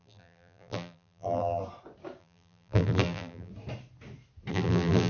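Hard plastic scale RC truck body being handled and fitted onto its chassis: a click, then two spells of plastic rubbing and knocking, with a short murmured word between them.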